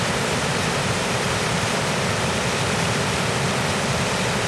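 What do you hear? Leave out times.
Mountain stream rushing through white-water cascades over boulders: a steady, even rush of water with no breaks.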